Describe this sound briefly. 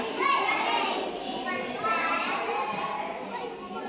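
Many young children's voices talking and calling out at once, an overlapping chatter with no single clear speaker.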